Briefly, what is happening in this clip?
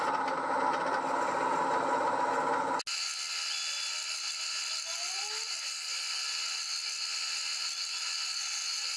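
Milling machine, a 1938 Bridgeport M-head, drilling bolt and dowel holes in metal cylinder blocks: a steady running whine with the drill cutting.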